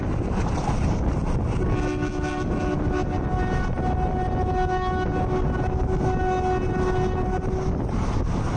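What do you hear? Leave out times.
Indian Railways express coach running at speed, heard through an open window: a steady loud rumble and clickety-clack of the wheels on the rails. A locomotive horn sounds over it.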